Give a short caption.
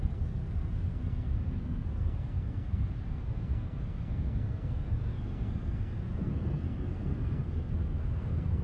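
Street traffic from a slow, nearly stopped line of hearses and cars, their engines running as they creep along, with a steady low rumble throughout.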